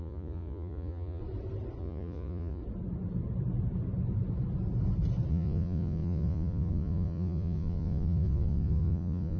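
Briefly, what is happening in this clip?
Low rumble of a moving vehicle in city traffic, with engines and tyres of the cars and buses around it.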